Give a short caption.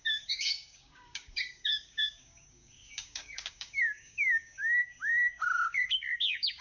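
White-rumped shama singing in bursts of varied, fast whistled phrases with short pauses between them, mixed with sharp clicking calls.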